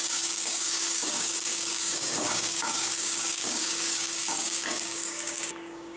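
Wooden spatula stirring grated coconut and a tempering of dals, cashews and curry leaves frying in oil in a nonstick pan: a steady sizzle with a scraping stroke about once a second. The sizzle cuts off suddenly about five and a half seconds in, leaving only a faint steady low hum.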